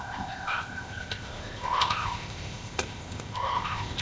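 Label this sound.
chicken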